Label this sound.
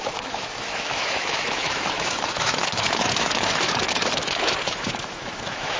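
dog footsteps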